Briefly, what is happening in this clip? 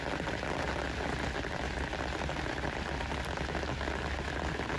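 Steady rain falling on the surface of a lake, a dense, even hiss of countless drops.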